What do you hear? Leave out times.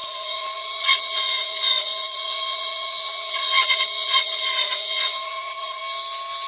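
Flexible-shaft rotary tool running at a steady high whine as it drills small holes in a plastic model spaceship hull.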